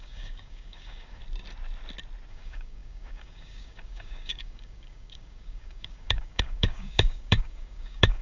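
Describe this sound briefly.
A flat bar scraping against asphalt shingles in two stretches.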